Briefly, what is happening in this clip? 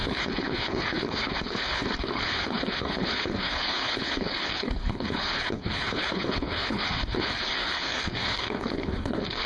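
Aerial fireworks shells bursting.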